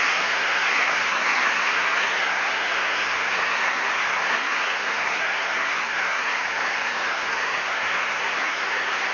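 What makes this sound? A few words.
applause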